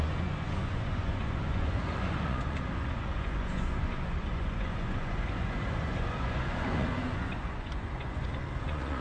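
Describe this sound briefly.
Heavy truck idling with a steady low rumble, heard from inside the cab.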